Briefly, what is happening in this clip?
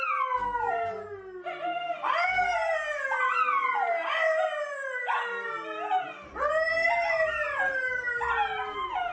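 Two dogs, a pale Labrador-type dog and a brown poodle, howling together with a man howling along.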